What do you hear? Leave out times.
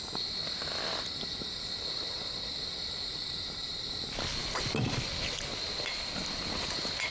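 A series of sharp knocks or taps.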